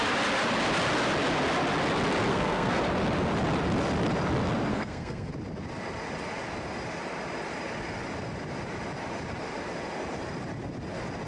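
Jet aircraft passing by, a loud rushing noise with wind on the microphone that falls in pitch as they pass. About four and a half seconds in it cuts off abruptly, leaving a quieter steady wind noise.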